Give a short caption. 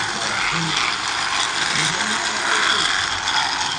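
Toy train's small electric motor and plastic gears whirring steadily with a ratcheting rattle as it runs around a plastic track.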